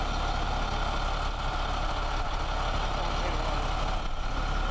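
A heavy utility truck's engine idling steadily, a constant low rumble with a steady higher hum over it.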